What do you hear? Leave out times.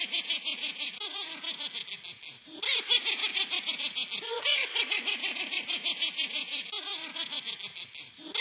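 A witch's high-pitched cackling laugh: rapid 'ha-ha-ha' pulses sliding down in pitch.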